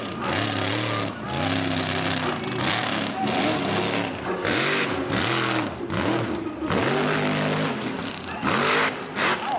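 Mega mud truck's engine revving hard in repeated bursts, its pitch climbing and dropping again and again, with loud rushing bursts as the big tyres churn and throw mud.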